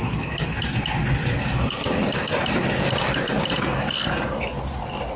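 Model railway tank engine and two coaches running along the track: a faint steady running hum with light irregular clicks of the wheels over the rail joints. The clicks come thicker and the sound grows a little louder as the train nears, then eases off.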